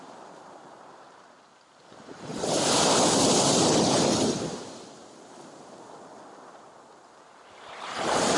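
Sea waves breaking on a pebble beach and against a concrete pier footing: a low wash, then a big wave crashing about two seconds in, and another building near the end.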